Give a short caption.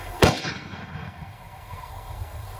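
Excalibur consumer artillery shell firing.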